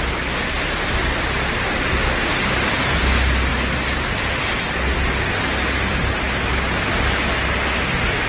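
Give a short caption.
Steady loud rush of the Serayu river in flood, fast muddy water churning after days of heavy rain, with an unsteady low rumble underneath.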